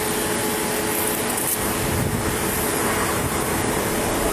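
Police car idling with its air conditioning running: a steady, even rush with a faint constant hum underneath.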